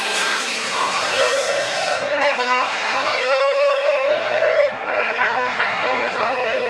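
Lexus LFA's 4.8-litre V10 accelerating hard with a high, rising pitch. Two quick upshifts, about two and five seconds in, each drop the pitch before it climbs again.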